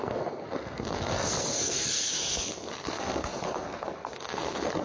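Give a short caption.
New Year's Eve fireworks: rockets and firecrackers going off without pause in a dense run of bangs and crackles.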